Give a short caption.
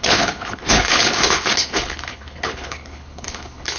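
Plastic bags crinkling and rustling in irregular bursts as they are handled, with a few sharp clicks in between.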